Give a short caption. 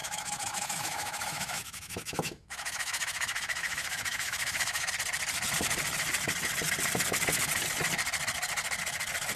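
Hand sanding of weathered wooden lantern frames with a sheet of sandpaper: a steady, scratchy rubbing, broken by a few short pauses.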